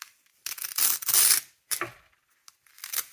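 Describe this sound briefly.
Velcro fastening of a baby's swaddle wrap being ripped open.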